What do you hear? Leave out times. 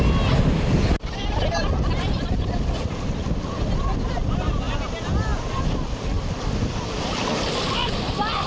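Surf breaking and washing around people wading in the sea, a steady low rumble of waves and wind on the microphone.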